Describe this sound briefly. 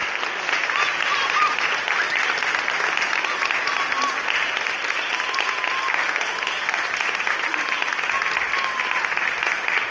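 Audience applauding.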